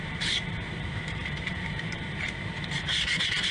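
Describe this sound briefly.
A small hand-held abrasive tool rubbing back and forth over the steel blade and handle loop of one half of a pair of antique Henry T. Seymour shears. It makes a fast, scratchy rubbing in long spells with short pauses between them, as the metal is cleaned and polished by hand.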